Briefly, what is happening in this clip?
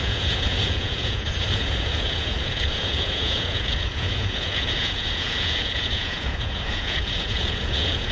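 Motor scooter riding along at road speed: steady wind rush and low buffeting on the camera's microphone over the scooter's small engine and tyre noise. It grows gradually a little quieter.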